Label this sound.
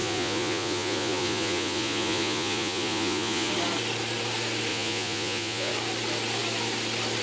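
frying food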